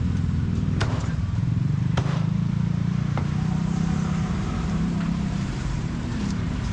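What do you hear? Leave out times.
Steady low rumble of nearby motor traffic, with four or five sharp knocks spaced irregularly.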